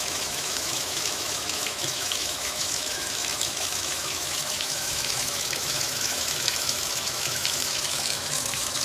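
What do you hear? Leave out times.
Bathtub tap running steadily, water pouring into a filling tub.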